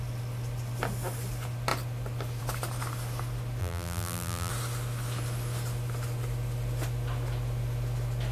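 A sheet of paper rustling as it is handled, with a few light clicks, over a steady low hum.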